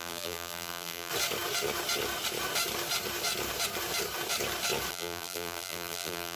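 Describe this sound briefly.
Electric hand mixer running steadily at speed, its beaters whisking liquid cake batter in a plastic bowl, with frequent sharp clicks through the motor's whir.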